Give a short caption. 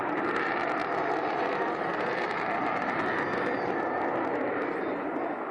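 Avro Vulcan XH558's four Rolls-Royce Olympus turbojets as the delta-wing bomber climbs steeply away and banks overhead.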